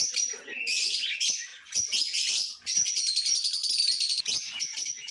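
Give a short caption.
Caged lovebirds chattering.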